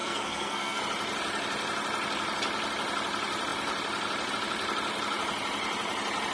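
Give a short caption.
Eicher 551 tractor's diesel engine running steadily while the hydraulics tip its loaded trolley.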